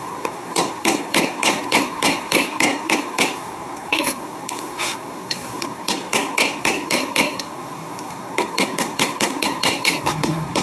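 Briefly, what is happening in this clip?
Hand hammer striking a red-hot forge-welded wrought iron and 1084 steel knife blank on an anvil, in runs of quick blows with short pauses between. Each blow rings briefly.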